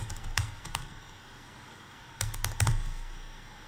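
Typing on a computer keyboard: a quick run of key clicks, a pause of about a second and a half, then another short run of clicks about two and a half seconds in.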